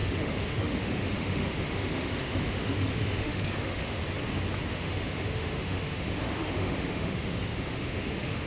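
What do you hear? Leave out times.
Steady rushing wind noise on the microphone of a slowly rolling electric bike on a packed-dirt trail, with some rustling.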